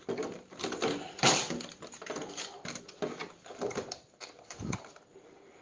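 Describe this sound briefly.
A clear hard-plastic packaging box being pried open and handled, with rapid clicks, crackles and rustling as the lid comes off and a cardboard insert and cables are pulled out.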